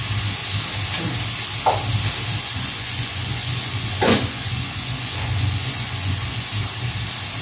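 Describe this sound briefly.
Mushrooms frying in a pan, a steady sizzle, with a low steady hum underneath. A few sharp taps of a knife on a cutting board come through.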